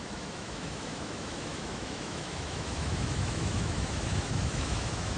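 Muddy flash-flood water rushing over the ground: a loud, steady rush of noise that grows louder about halfway through.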